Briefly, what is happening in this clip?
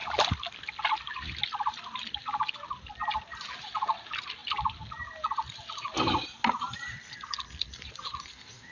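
Water splashing and dripping as a wet cast net is hauled out of a pond and laid on the bank.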